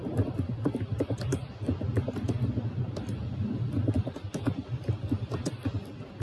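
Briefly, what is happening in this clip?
Typing on a computer keyboard: quick, irregular keystrokes in short runs as a line of text is entered.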